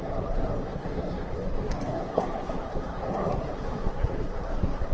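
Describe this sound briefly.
A steady mechanical hum at an unchanging pitch, with some low rumbling.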